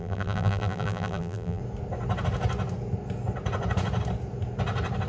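A large silver coin scraping the scratch-off coating from a lottery ticket on a table, in short bouts of rapid rasping strokes with brief pauses between them.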